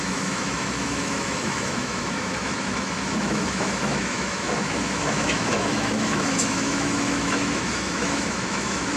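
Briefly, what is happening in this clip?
Diesel engines of a dump truck and a Kobelco excavator running steadily.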